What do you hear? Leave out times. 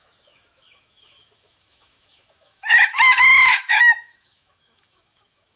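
Red junglefowl decoy rooster crowing.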